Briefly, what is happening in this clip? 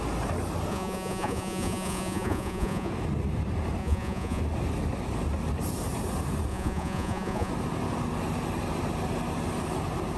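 Large hydraulic excavator (CAT 352F) working under load: its diesel engine runs steadily loud and the hydraulics labour as the bucket digs rock and dumps ore into a dump truck, with a few short clatters of rock.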